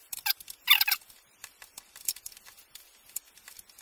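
A 4 mm Allen key working the tilt-tension screw on an Ergotron LX monitor arm's tilt pivot: a run of small clicks and scrapes, busiest at the start and about a second in, then scattered faint ticks.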